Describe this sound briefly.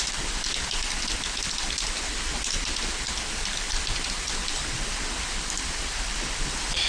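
Typing on a computer keyboard: a run of irregular keystroke clicks over a steady low hum.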